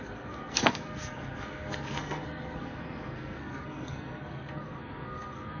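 A sharp click about a second in, then a few lighter clicks and scrapes, as a VVT oil control valve is wiggled and worked out of its bore in the engine's valve cover. A steady hum runs underneath.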